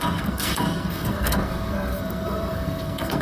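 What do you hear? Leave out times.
Steady machine hum with a few thin steady tones, broken by several sharp clicks and knocks.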